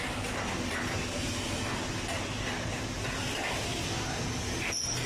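Background workshop noise: a steady low hum with occasional soft clicks and rustles.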